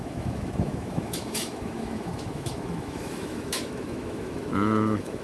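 Steady low outdoor rumble of wind on the microphone, with a few sharp light clicks as a brass refrigerant hose quick-coupler is picked up and handled, and a brief voice sound about four and a half seconds in.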